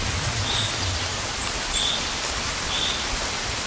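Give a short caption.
Gentle rain falling steadily, an even hiss.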